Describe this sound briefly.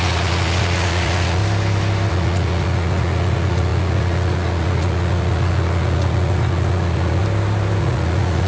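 A vehicle engine idling with a steady low hum, under a constant rush of wind.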